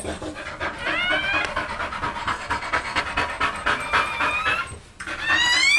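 Pit bull bitch panting rapidly while in labour, still whelping with more puppies to come. A few short high squeaks rising in pitch cut through the panting about a second in, around four seconds in and near the end.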